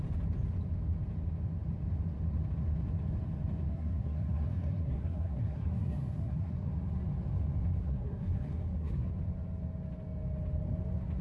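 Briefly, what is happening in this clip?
Scania L94UB bus's diesel engine and ZF automatic gearbox running under way, heard from inside the saloon as a heavy low drone with shifting engine tones above it. The level dips briefly a few times.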